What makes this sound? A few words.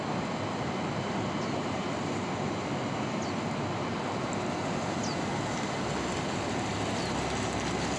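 ambient noise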